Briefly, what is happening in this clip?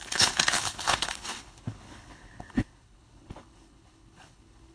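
Trading card pack wrapper torn open and crinkled.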